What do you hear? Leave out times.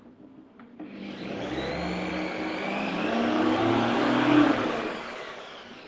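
Cordless drill running into a wooden cabinet panel.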